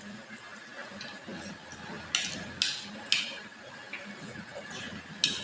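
Children eating noodles with a spoon and a fork: a few short scrapes and clicks of cutlery against the plates, over a faint steady high hum.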